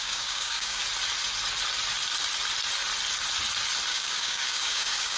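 Sliced bitter melon and onion sautéing in oil in a frying pan: a steady, gentle sizzle with a few faint pops.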